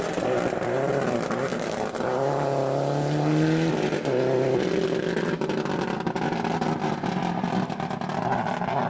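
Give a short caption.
Subaru Impreza N4 rally car's turbocharged flat-four engine at full throttle, its pitch climbing, dropping at upshifts and climbing again.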